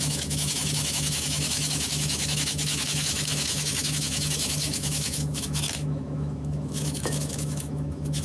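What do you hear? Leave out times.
Garlic cloves being grated on a clear plastic grater: fast, fine scratching strokes, broken by several short pauses.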